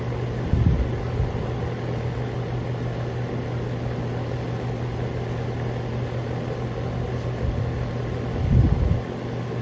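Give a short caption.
Lennox central air conditioner's outdoor condensing unit running, its compressor and condenser fan giving a steady low hum with a whooshing blade noise.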